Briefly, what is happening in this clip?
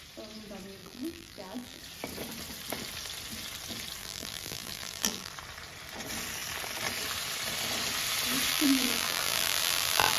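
Chopped onion and green capsicum sizzling in hot oil in a kadhai, stirred and scraped with a metal slotted spoon.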